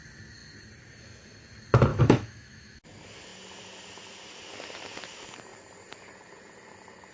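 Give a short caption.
Water heating and boiling in a stainless steel saucepan on a gas burner: a faint steady hiss with a few light clinks.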